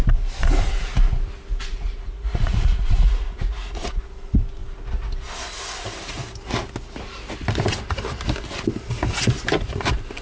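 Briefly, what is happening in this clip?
Tesla Model Y plastic interior trim panels being pried and pulled off, with a series of sharp clicks and knocks as retaining clips pop free, amid rustling and handling of the panels.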